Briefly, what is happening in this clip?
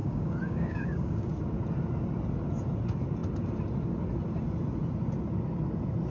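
Steady low cabin noise of a jet airliner in flight, the engines and airflow heard from inside the cabin.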